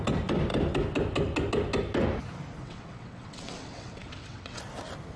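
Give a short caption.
Hatchet working thin kindling sticks on a wooden block.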